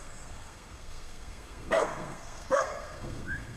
Brussels, Kinsendael natural reserve, fireccracker and dogs
Kids playing nearby with firecrackers and a woman with two small dogs. No rest for wild species..
SD-702, Me-64, NOS.